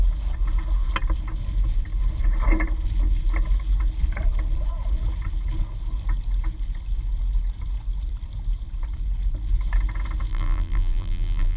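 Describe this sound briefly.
Steady wind rumble on the microphone over water rushing and splashing past the hulls of a Hobie 16 catamaran under sail.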